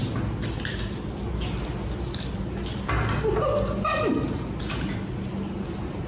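Wet eating sounds: small mouth smacks and rice being squished and mixed by hand. About three seconds in there is a sudden louder sound, followed by a brief wordless vocal sound.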